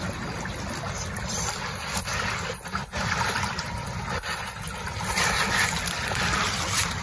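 Shallow rocky creek running: a faint, steady rush of water.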